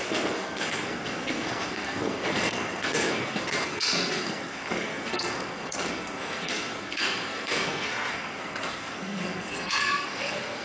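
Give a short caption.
Scattered sharp clicks and knocks at uneven intervals, a dozen or more, a few of them louder than the rest.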